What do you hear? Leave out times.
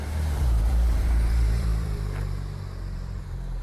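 Porsche 911 Turbo's twin-turbo flat-six engine pulling away and driving past, its note rising in steps.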